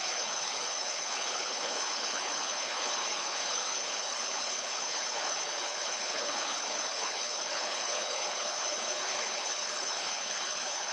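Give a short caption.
Angle grinder with a diamond disc grinding a concrete subfloor, with a Makita vacuum drawing the dust off its shroud, running steadily with a high whine over the grinding noise. The grinder is taking down a high spot in the concrete to bring the floor level.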